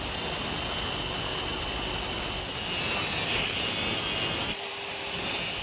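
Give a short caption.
Angle grinder with a 4-inch cutoff wheel cutting through the shaft of a Warp 11 electric motor, the shaft being spun by a 12-volt battery so that the cut comes out true.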